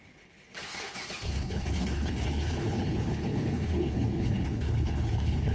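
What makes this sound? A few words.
car engine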